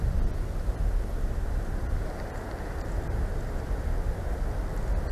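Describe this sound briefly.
Snowstorm wind gusting against the nest-cam microphone: a heavy, low rumble that swells and eases with the gusts, with a fainter rush of wind through the trees above it.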